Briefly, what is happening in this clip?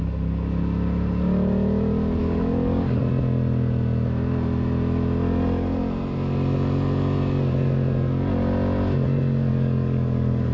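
Motorcycle engine running at road speed, heard from the moving bike.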